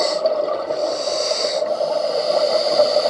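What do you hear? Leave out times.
Scuba regulator breathing heard underwater.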